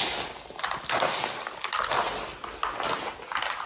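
Hands scooping and rubbing through a loose, crumbly mixture in a basin: irregular gritty rustling swishes, about two a second.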